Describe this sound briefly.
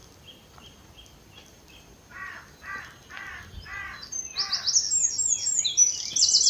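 Wild songbirds singing and calling among trees.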